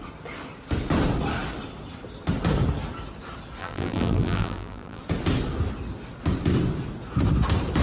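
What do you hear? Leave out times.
Boxing gloves landing punches on a hanging heavy bag.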